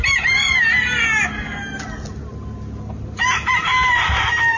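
Gamefowl roosters crowing: one crow at the start lasting about a second and a half, and a second one starting about three and a half seconds in that runs almost to the end.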